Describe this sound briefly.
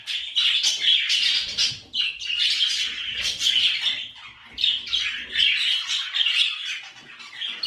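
Pet budgerigars chattering and warbling in a fast, nearly continuous stream of high chirps.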